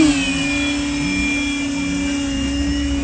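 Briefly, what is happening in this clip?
Electric RC airplane's motor and propeller whining steadily overhead.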